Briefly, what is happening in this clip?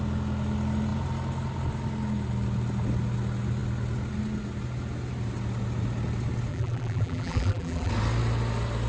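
Case 580G backhoe loader's diesel engine running while the machine drives and turns.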